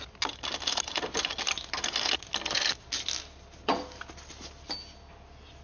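Rapid small metallic clicks and clinks for about three seconds as the lug nuts are undone by hand on a power wheelchair's drive wheel. A single knock follows about three and a half seconds in as the wheel comes off.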